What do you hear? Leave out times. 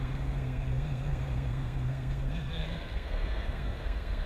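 Wind rushing over and buffeting a small camera microphone while parasailing high above the sea.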